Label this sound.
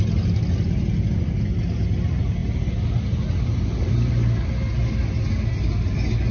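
car engine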